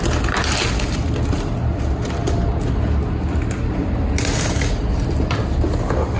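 Plastic wrapping crinkling and cardboard tearing as a box of trading cards is opened by hand, with louder rips about a second in and again midway.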